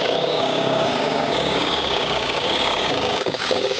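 Cordless drill boring a 1.5-inch hole through a wooden board, its motor whining steadily under load. The whine changes pitch about three and a half seconds in.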